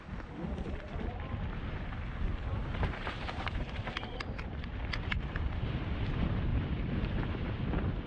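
Mountain bike descending a dirt forest trail at speed: wind rumbling on the helmet camera's microphone over the tyres on the dirt, with sharp rattles and knocks from the bike over bumps, thickest about two and a half to five and a half seconds in.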